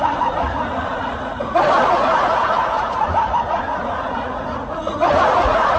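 A crowd laughing, a dubbed-in laugh track, with fresh swells of laughter about one and a half seconds in and again near the end.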